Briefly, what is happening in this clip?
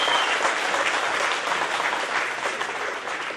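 Crowd applauding in a hall.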